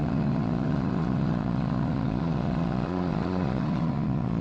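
Suzuki GT250's air-cooled two-stroke parallel-twin engine running at steady revs while the bike is ridden. Its pitch falls as the revs drop about four seconds in.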